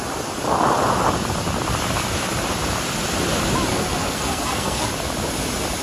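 Ocean surf breaking and washing up a sandy beach, with wind buffeting the microphone; the surf grows louder about half a second in.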